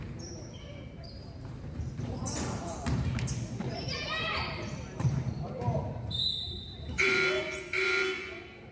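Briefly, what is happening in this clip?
A basketball bouncing on a gym's wooden floor, with scattered thuds and the voices of players and spectators echoing in the hall.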